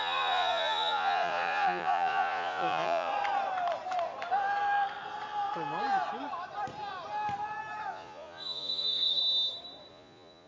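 Footballers shouting over one another on the pitch, with a referee's whistle blown in two long blasts, one at the start and a louder one near the end, after which the shouting stops.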